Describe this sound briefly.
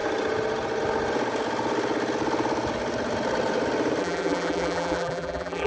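Makita scroll saw running, its reciprocating blade cutting through paper-covered plywood with a steady motor hum. The level jumps up and down abruptly a few times.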